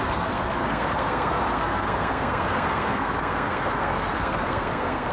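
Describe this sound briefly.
Outdoor ambience.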